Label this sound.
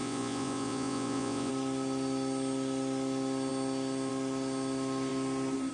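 CNC router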